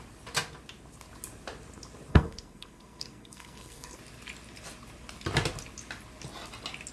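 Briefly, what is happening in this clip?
Scattered clinks and knocks of chopsticks against a metal mixing bowl and the frying pan, with the odd drip, as sweet potato slices are battered and put into hot oil for frying.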